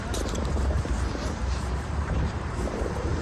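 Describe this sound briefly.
Road traffic.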